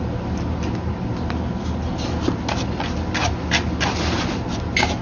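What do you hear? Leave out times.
Plastic fork scraping and tapping in a styrofoam takeout container while scooping up rice, with many short clicks and scrapes and a few brief high squeaks.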